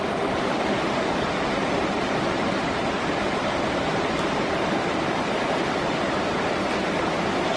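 Steady rushing of a shallow stream flowing over rocks, an even wash of noise with no distinct events.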